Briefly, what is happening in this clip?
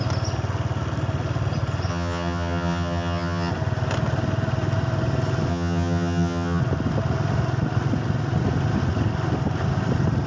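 Small motorcycle engine running steadily while riding along at an even speed, with a constant rush of air and road noise.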